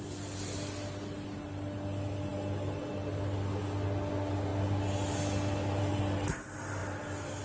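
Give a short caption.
LPG-5 centrifugal spray dryer running: a steady drone from its fan and atomizer with a constant low hum and a few held tones, and a couple of short bursts of hiss.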